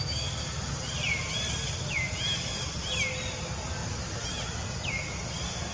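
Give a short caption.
Outdoor ambience of birds calling: many short, quick calls that fall in pitch, repeated irregularly over a steady low rumble.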